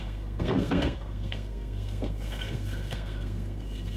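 A single short knock about a second in, then a few faint ticks over a low steady hum.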